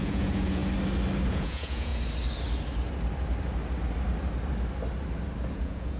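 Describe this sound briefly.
Amtrak passenger train passing close by at speed: a steady rumble of steel wheels on the rails.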